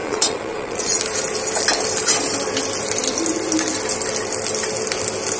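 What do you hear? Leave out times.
Chopped garlic sizzling in hot oil in an iron kadai.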